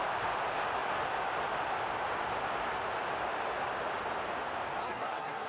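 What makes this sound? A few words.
crowd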